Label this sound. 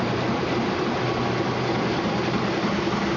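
diesel locomotive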